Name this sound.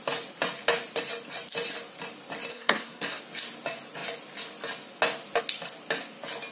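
stirring pan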